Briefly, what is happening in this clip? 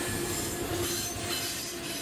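Double-stack intermodal freight cars rolling past close by: steel wheels grinding and squealing on the rails with steady clatter.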